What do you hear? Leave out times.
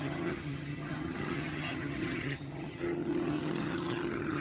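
Off-road dirt bike engines revving and accelerating through the gears, pitch rising and falling.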